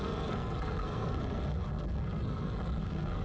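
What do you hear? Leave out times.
Motorcycle engine running steadily while riding along a road, under a heavy low rumble of wind noise on the microphone.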